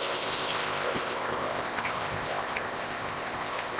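Steady rushing outdoor street ambience with a few faint clicks.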